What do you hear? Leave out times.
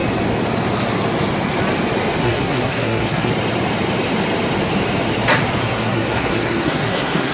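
Automated filling and capping line with its conveyor belt running: a steady mechanical noise.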